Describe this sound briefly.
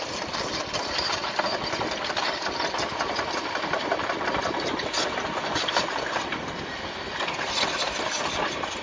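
Kobelco SK210 long-reach excavator's diesel engine running steadily under working load.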